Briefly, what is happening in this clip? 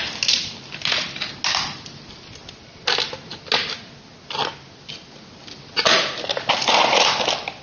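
Irregular clatter, knocks and scraping of hand tools and wooden pieces being handled on a stone-paved floor.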